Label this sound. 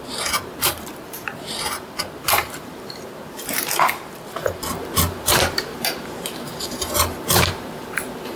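carving gouge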